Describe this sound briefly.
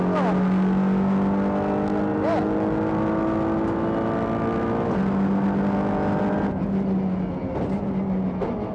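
Audi RS3 LMS TCR race car's turbocharged four-cylinder engine pulling hard.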